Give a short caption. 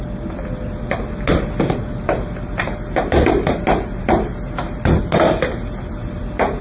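Irregular sharp knocks and thuds, often in quick clusters: a wooden rocker board tipping and knocking against the floor as it is pushed to perturb the standing patient, mixed with a soccer ball being volleyed and caught.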